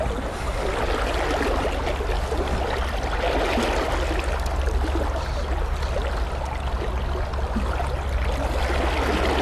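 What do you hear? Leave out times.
Shallow river running over stones.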